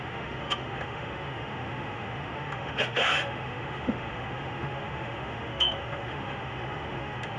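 Motorcycle muffler parts being handled: a few light metal clicks, and a louder scraping rattle of metal on metal about three seconds in, over a steady low hum.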